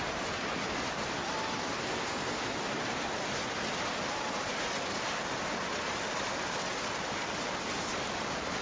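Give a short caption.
Tsunami floodwater rushing with a loud, steady roar.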